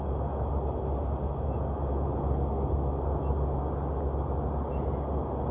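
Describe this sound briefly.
A steady low rumble of outdoor background noise.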